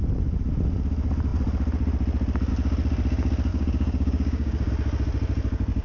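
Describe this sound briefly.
Motorcycle engine running under way, its pitch rising and falling with the throttle, heard close from the rider's helmet.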